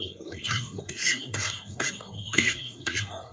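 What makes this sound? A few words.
cutlery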